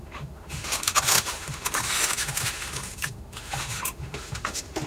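Food wrapper being handled, crinkling and rustling for a couple of seconds from about a second in, then a few last crackles.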